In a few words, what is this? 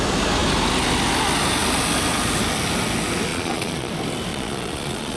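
truck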